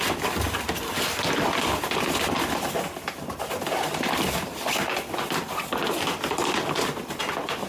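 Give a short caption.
Stiff recycled sailcloth rustling and crackling in irregular bursts as a sewn tote bag is turned right side out and its corners pushed out by hand.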